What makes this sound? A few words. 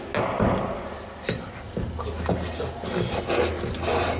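chisel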